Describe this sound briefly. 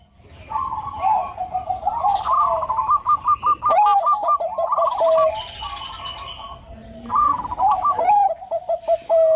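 Bangkok-strain zebra doves (perkutut) cooing, with their calls overlapping. Each call is a quick stuttering run of notes that ends in a drawn-out coo, repeated again and again.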